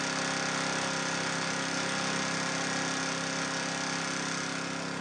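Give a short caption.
Small gasoline engine of a pressure washer running steadily at a constant speed.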